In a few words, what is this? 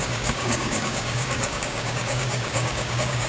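hobby tool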